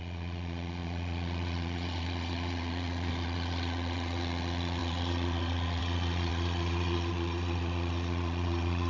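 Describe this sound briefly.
Heavy truck's diesel engine running steadily with a deep drone, pulling slowly up a steep grade under load.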